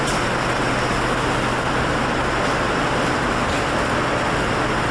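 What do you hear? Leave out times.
Kitchen knife chopping mushrooms on a plastic cutting board.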